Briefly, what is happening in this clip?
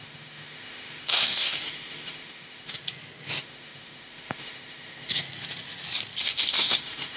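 Monkeys moving about and handling things.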